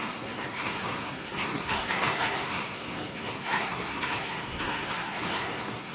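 Hailstorm: hailstones pelting a concrete driveway and lawn, a dense, steady clatter of many small hits.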